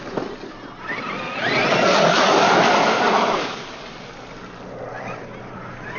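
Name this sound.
RC truck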